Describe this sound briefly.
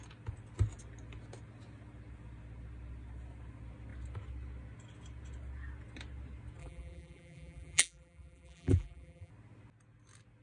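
Steel hand tools and small metal parts clinking and knocking against the wall chaser's aluminium gear housing and the workbench. Scattered sharp clinks.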